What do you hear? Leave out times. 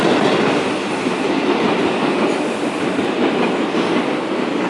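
JR East E233-2000 series electric train pulling away from a station.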